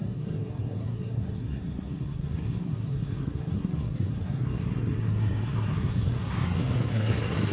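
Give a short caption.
Diesel locomotive engine running with a steady low rumble.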